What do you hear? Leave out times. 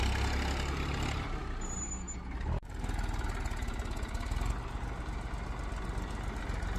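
Diesel engines running: a Massey Ferguson tractor and a JCB 3DX backhoe loader working together.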